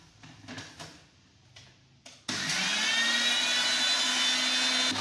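A few light knocks as the blender jar is set on its base, then about two and a half seconds in a countertop electric blender switches on suddenly and runs at high speed with a steady whine, puréeing watermelon chunks and mint leaves with no added water. Near the end its pitch dips briefly and picks up again.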